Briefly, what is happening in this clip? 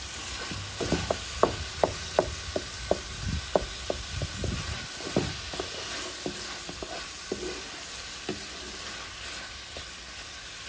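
Beef, onion and vegetables frying in a pot with a steady sizzle. A spoon knocks and scrapes against the pot as the food is stirred.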